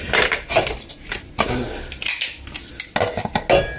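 Hand PVC pipe cutter closing on a grey PVC drain pipe: a run of irregular sharp clicks as the blade is worked into the pipe.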